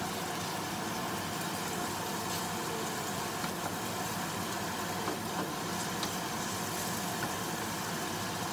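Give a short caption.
A steady hum with a few light taps and scrapes of a wooden spatula stirring sliced onions in a stainless steel skillet.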